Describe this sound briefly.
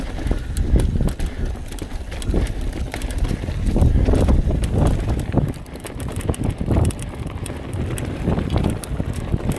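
Mountain bike ridden over a rough, rocky trail: tyres and frame rattling over rock with many scattered clicks, under a continuous wind rumble on the microphone.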